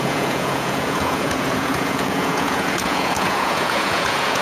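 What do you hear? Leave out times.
HO-scale model train rolling along the track: a steady rushing noise of wheels on rail, with scattered sharp clicks as the wheels cross rail joints and turnouts.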